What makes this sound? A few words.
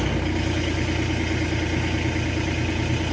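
loader engine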